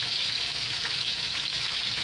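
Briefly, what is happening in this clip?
Breaded chicken strips frying in a skillet of hot oil: a steady, dense crackling sizzle.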